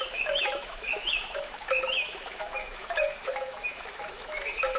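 Wind chimes ringing irregularly, several struck notes a second, each ringing briefly.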